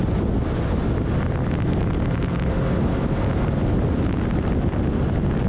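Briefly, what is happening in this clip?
Wind buffeting the microphone over a motorcycle engine running steadily at road speed.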